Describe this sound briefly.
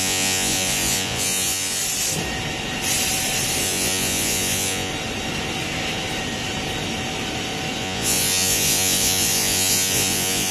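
Wood door CNC production line machinery running steadily.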